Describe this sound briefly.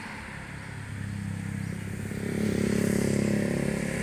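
Road traffic passing close by one vehicle after another, each swelling and fading.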